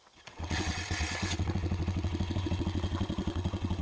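MRF 140 RC pit bike's single-cylinder four-stroke engine opened up on the throttle about half a second in, then pulling steadily with an even, rapid beat. A burst of hiss comes with it for about a second as it opens up.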